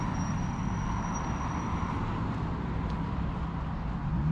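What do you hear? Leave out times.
Steady city street traffic: cars driving past with a continuous rush of engines and tyres.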